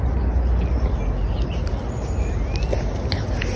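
A low, steady rumble of wind on the phone's microphone, with faint scattered clicks and rustles as a French bulldog puppy runs up through the grass to it.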